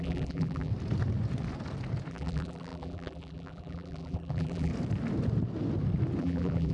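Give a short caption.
Mountain bike descending a rough gravel track at speed: a dense low rumble of tyres on gravel and wind on the microphone, with many small knocks and rattles from bumps.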